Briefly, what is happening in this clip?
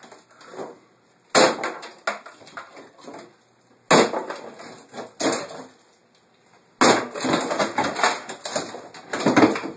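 Wooden kitchen wall cabinets being smashed apart with a long-handled tool.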